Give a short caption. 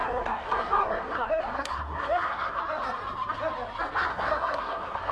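Several men and women laughing hard together.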